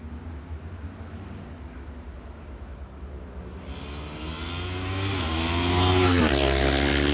Jacksons Ln, Scarborough, UK - Gold Cup 2020 ...
Gold Cup 2020 ... Twins qualifying ... Memorial Out... dpa 4060s to Zoom H5 ...
11 September 2020